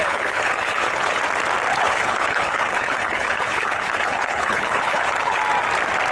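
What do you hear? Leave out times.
A tennis rally.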